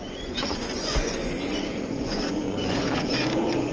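Brushless motor and geared drivetrain of a scale RC crawler truck whirring steadily as it climbs, with its tyres crunching over dirt and rock and a few light knocks.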